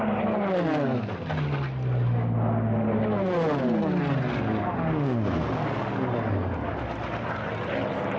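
Several piston-engined unlimited racing aircraft passing low and fast, one after another, each engine's drone falling in pitch as it goes by.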